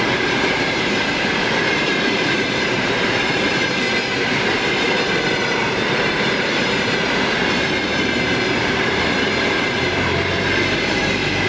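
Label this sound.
passenger train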